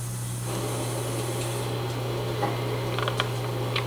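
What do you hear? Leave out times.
A steady low hum, with a few small clicks and light rustles over it.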